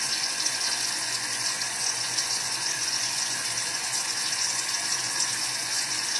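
Water running steadily from a tap into a bathroom sink, a constant even hiss.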